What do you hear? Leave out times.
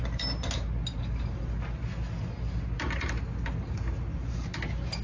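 A few light metallic clinks and taps as a tie rod end is handled and set back into the steering arm of a VW Beetle drop spindle.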